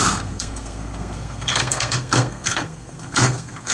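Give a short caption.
Plastic clicks and rattles.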